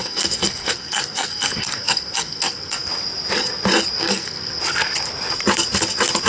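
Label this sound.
fish scaling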